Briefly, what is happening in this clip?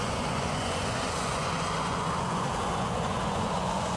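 Boeing 737-800's jet engines running at taxi power as the airliner rolls past close by.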